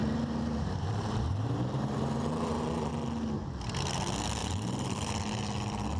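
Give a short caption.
Demolition derby car's engine heard from on board, revved hard over and over.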